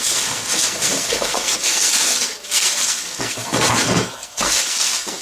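Close rustling, shuffling and light knocks of things being handled and moved about right next to the microphone.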